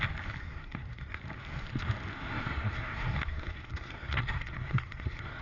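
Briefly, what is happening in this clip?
Skis running through deep powder snow with a steady hiss and rushing wind on the helmet-mounted camera's microphone.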